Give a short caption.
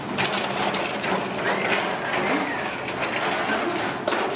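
Bakery work noise: repeated clatter and knocks of metal sheet pans and racks being handled, over a steady low machinery hum.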